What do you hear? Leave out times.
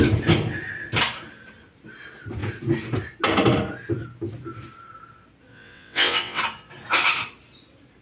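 Dishes and cutlery clinking and clattering as they are handled and set down, a run of sharp knocks and clinks.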